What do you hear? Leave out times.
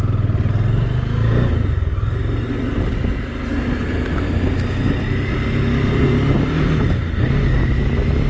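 Motorcycle engine running as the bike is ridden along a road, its pitch rising and falling with the throttle.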